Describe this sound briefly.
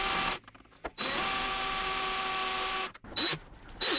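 Cordless drill driving a spot weld cutter into the spot welds of a BMW E30's steel front core support.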